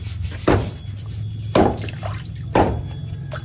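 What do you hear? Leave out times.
Water splashing and dripping as cut pieces are washed by hand in a basin, with several sharp knocks, the smaller later ones from washed pieces dropped into a plastic bucket.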